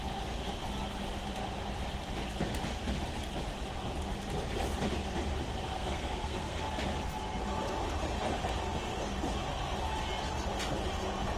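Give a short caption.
An express train's passenger coach running at about 110 km/h, heard from inside: a steady heavy rumble of wheels on rail.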